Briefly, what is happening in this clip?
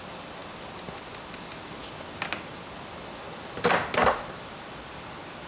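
Short hard knocks and taps of an espresso portafilter and dosing cup being handled on a counter mat.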